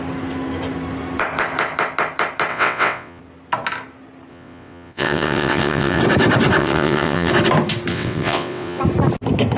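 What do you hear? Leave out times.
Woodworking on cricket-bat willow, in several cut-together takes.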